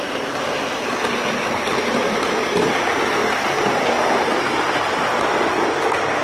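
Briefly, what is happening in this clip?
00-scale model GWR autotrain running on a layout: the steady whirr of the model locomotive's motor and wheels rolling on the rails, with a few sharp clicks over rail joints.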